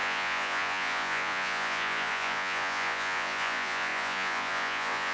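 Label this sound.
applause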